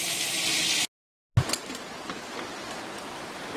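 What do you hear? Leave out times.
Zipline trolley running along the steel cable: a steady hiss with a faint whine that slowly falls in pitch.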